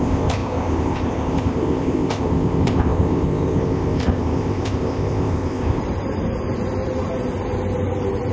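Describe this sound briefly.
Fukuoka City Subway 2000-series train's Hitachi GTO-VVVF inverter under the steady running noise of the car.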